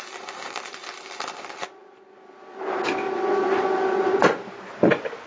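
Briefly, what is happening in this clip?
Electric arc welding on a steel rudder-iron strap.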